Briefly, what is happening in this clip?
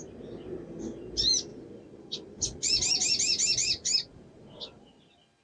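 A female olive-backed sunbird (sogok ontong) calling in breeding condition, the call that draws males.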